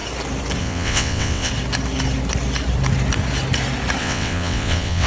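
A dog in booties trotting on rink ice: irregular clicks and taps of its paws on the ice, over a steady low hum.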